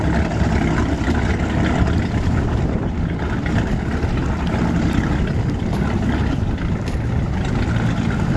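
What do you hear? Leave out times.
Engine of a 640-horsepower BPM-powered wooden gentleman's racer running under way, a loud steady rumble mixed with rushing water and wind.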